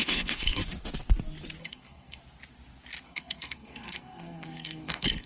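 Small toys being handled, clicking and tapping against each other: a string of sharp little clicks, with a few louder knocks in the first second and again near the end.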